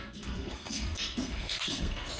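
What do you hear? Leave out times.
Close-up eating sounds of crab legs in sauce: biting and sucking meat from the shells.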